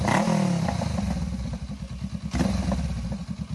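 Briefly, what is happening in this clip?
Honda Rebel 500 parallel-twin engine through custom Orion straight-pipe slip-on exhausts, idling with short, loud throttle blips.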